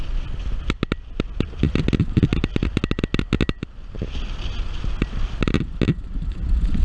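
Car driving slowly, heard through a camera mounted on its bonnet: a low rumble of wind and road noise, broken by a dense run of rapid crackling clicks from about half a second in, and by two shorter clusters of clicks later on.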